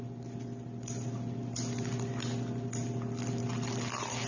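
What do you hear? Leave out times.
Close-up eating of a large oven-toasted Vietnamese bread sandwich (bánh mì) with a partly burnt crust.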